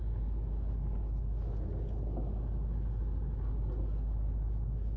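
A boat engine running at a steady, even drone, while the crew haul on the sail halyards.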